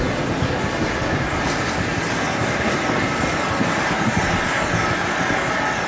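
Electric tramcar of an Isle of Man electric railway running along the track: a steady rumble of wheels on rail with a faint high whine.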